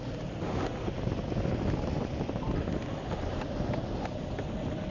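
Wind rumble and handling noise on a moving handheld camera's microphone, with a few scattered footfalls of someone running.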